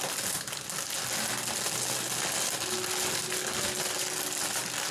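Steady crinkly rustling with many small crackles as hands work seasoning onto raw chicken breasts.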